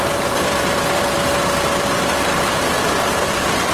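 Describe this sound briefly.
Heavy truck's diesel engine idling steadily, with a constant high whine running over the low drone.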